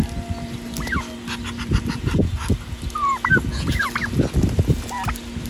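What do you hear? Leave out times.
Wind gusting against the microphone, with short scattered calls from farmyard poultry.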